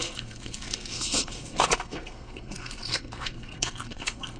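Crispy fried chicken being bitten and chewed close to the microphone: irregular crunches of the breaded crust, loudest around a second and a half to two seconds in.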